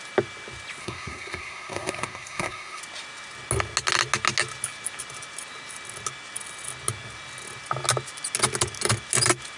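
Knocks and metallic clinks from a metal-mesh cartridge filter and its bolt hardware being handled on a plywood plenum box. A quick run of loud clicks comes about three and a half seconds in, and more scattered clinks follow in the last couple of seconds.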